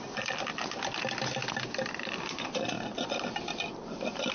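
Loose key rattling and knocking inside an orange plastic-pipe monkey puzzle geocache as it is shaken hard: a fast run of clicks with a short pause about three and a half seconds in. The cache is shaken to work the key down into a funnel inside so it drops out.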